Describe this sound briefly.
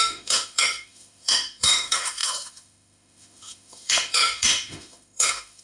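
Metal spoon stirring chopped boiled egg and vegetables in a bowl: quick runs of clinks and scrapes against the bowl.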